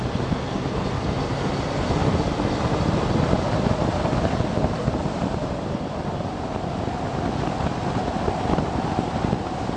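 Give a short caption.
Motorcycle riding at road speed: steady wind rush on the microphone over the engine's drone, whose note rises and falls gently as the speed changes.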